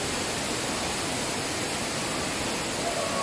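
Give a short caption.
Weissbach mountain stream rushing through a narrow limestone gorge, a steady loud noise of churning water.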